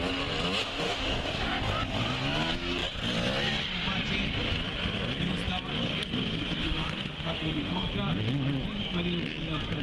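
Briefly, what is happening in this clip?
Enduro dirt-bike engines revving and blipping up and down, loud and continuous, as the bikes are worked over a tyre obstacle.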